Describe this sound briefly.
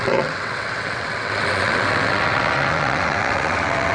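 Heavy diesel trucks running steadily as they pass one after another.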